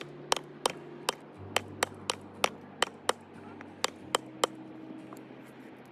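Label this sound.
sledgehammer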